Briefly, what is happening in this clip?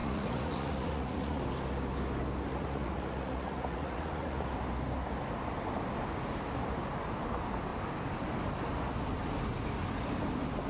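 Steady city street traffic noise.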